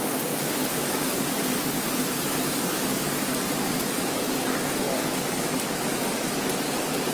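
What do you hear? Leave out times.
Sheet-fed printing press running at speed, a steady, dense machine roar with a faint high whine coming and going.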